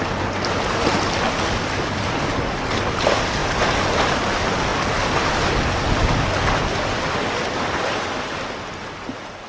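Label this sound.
wind and waves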